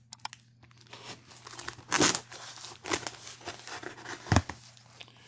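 Packing tape being cut and torn off a cardboard shipping box: irregular crinkling, tearing and rustling of tape and cardboard, with a dull thump a little past four seconds in.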